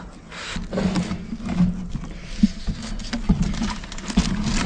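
Men grunting and straining as they haul a heavy, mud-caked metal safe up over the edge of a steel platform, with a few knocks and scrapes of the metal box.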